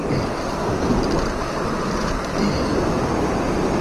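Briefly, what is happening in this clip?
Steady low rushing noise with a few sharp knocks and clicks from handling a baitcasting rod and reel while fighting a fish.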